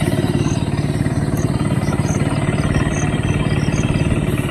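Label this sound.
motor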